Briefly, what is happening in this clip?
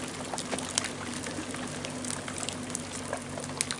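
A small landslide of sand, mud and pebbles pouring down a frozen mud cliff. It is a steady hiss of running sand peppered with the ticks of falling stones, over the steady low hum of a boat motor.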